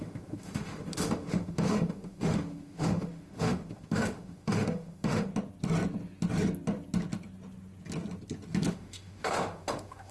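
Hand-held manual can opener cranked around the rim of a steel bean can: a run of short crunching clicks, about two a second. Near the end the can is tipped and the beans slide out into the colander.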